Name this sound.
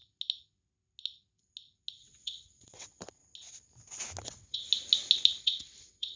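radiation detector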